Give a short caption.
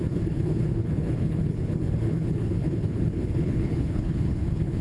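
Cabin noise of a Boeing 777-200ER on final approach, heard inside the cabin at a window beside its GE90 engine: a steady low rumble of engines and airflow.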